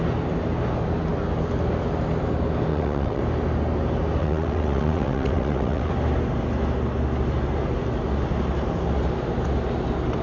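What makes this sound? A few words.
boat engine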